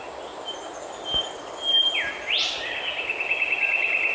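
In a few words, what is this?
bird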